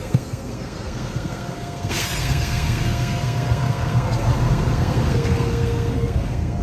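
Automatic car wash heard from inside the car: a steady low rumble of the wash machinery and water. About two seconds in comes a sudden hiss of spray hitting the car, and it stays louder after that. Faint held tones sound in the background.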